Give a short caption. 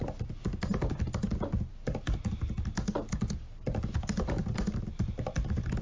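Fast typing on a laptop's chiclet-style keyboard.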